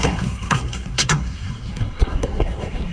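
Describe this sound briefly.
Irregular light clicks, knocks and rattles as a hand moves the wiring and touches the sheet-metal parts inside a gas pack's burner compartment, over a steady low hum.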